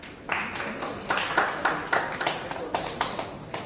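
Scattered hand clapping from a small audience: irregular claps, about four or five a second, stopping near the end.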